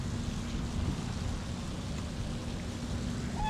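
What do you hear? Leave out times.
Steady rushing noise of wind buffeting the microphone together with the splash of a large fountain.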